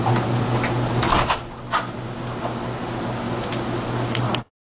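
Steady low hum of room noise with three sharp clicks or knocks a little over a second in, the first the loudest, and a few faint ticks later. The sound cuts off abruptly into silence near the end.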